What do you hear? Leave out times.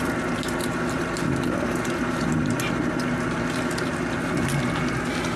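Raccoons and skunks cracking and chewing peanuts in the shell: many sharp, irregular crunches and cracks, over a steady low hum.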